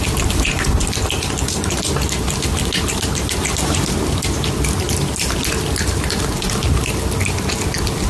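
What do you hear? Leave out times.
Cat crunching dry kibble.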